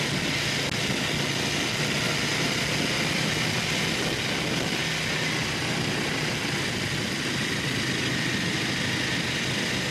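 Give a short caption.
Buell motorcycle engine running steadily at cruising speed, heard from on board under a constant rush of wind and road noise.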